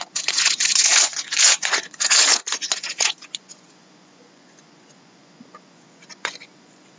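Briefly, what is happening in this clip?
A trading card pack wrapper being torn open and crinkled by hand, in two spells of crackling tearing.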